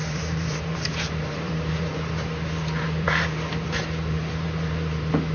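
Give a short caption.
Steady low hum with a few faint rustles and light clicks of hand handling, such as a dipstick being wiped with a rag.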